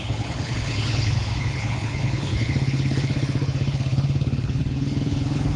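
A small motor vehicle's engine running steadily close by with an even throb, louder from about one and a half seconds in and cutting off near the end.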